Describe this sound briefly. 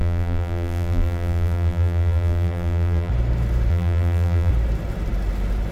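Car cabin noise while driving on a snow-covered street.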